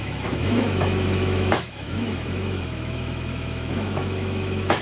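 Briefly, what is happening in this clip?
Kubota SCL1000 track loader's diesel engine running while its hydraulics are worked, its note rising and falling in spells under load.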